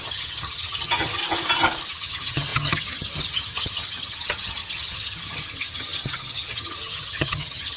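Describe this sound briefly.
A long metal ladle stirring and scooping the cooking liquid in an aluminium pot of boiled lobsters. Liquid pours off the ladle and the ladle knocks and clinks against the pot in scattered short strokes, over a steady hiss.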